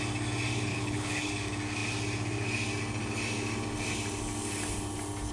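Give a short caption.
Tormek sharpening machine running with a steady hum while the steel edge of a serrated knife grinds against the spinning wheel.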